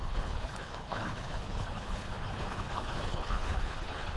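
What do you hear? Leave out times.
A tow truck's 7.3 diesel engine running as the truck backs slowly up a gravel road and comes to a stop.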